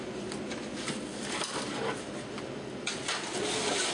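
A metal baking tray and oven rack clanking a few times as a tray of foil-wrapped meat is slid into an oven.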